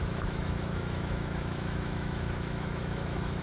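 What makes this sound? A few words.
engine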